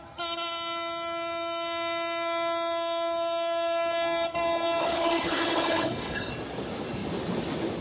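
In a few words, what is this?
train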